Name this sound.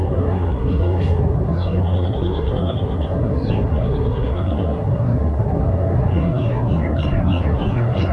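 outdoor ambience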